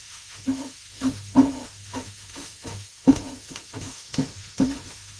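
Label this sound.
stirring pan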